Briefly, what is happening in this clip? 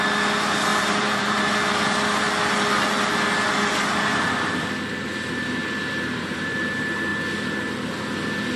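Claas Lexion combine harvesters running steadily while harvesting wheat, a continuous mechanical drone with a few steady tones that changes character abruptly several times.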